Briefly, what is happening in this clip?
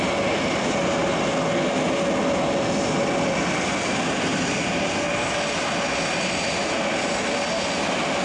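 Propeller aircraft taxiing with engines running steadily.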